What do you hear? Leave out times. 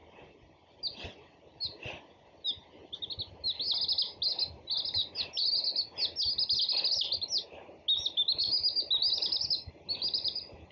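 A brood of baby chicks peeping.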